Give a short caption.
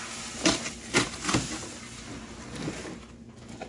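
Cardboard packaging rustling and sliding as it is handled and pulled off stacked plastic cart trays.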